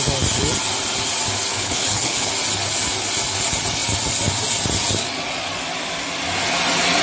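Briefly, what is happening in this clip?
A handheld power tool run against a metal part of a water-pump motor, cleaning it, in long steady runs.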